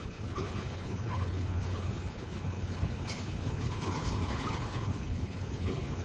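Freight train of enclosed car-carrier wagons rolling past, a steady rumble of wheels on rails with a few sharp knocks as wheels cross rail joints, and a brief faint ringing about three and a half seconds in.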